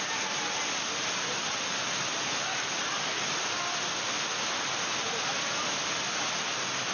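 Loud, steady rush of fast-flowing muddy floodwater churning and pouring over a paved floor.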